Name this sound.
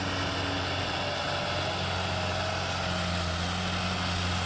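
tractor engine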